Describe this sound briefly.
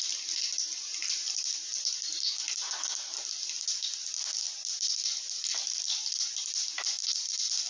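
Mustard seeds frying in hot oil in a nonstick kadai: a steady sizzling hiss dotted with many small pops and crackles, growing louder as the seeds heat up and begin to splutter.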